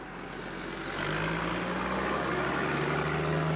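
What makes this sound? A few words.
reversing alarm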